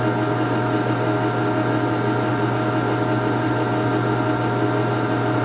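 Metal lathe running at a steady speed, a steady hum with several high steady tones, while a facing tool takes a light pass of about five thousandths across the steel muzzle of a Winchester 1886 barrel to square its crown.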